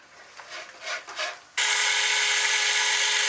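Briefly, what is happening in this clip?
A few clicks and knocks as the cast-iron tailstock of a wood lathe is wound in and locked against a wooden blank.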